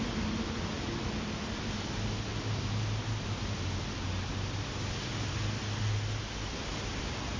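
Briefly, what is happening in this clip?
Steady rushing noise of wind on a GoPro's microphone, mixed with the hiss of traffic on wet roads.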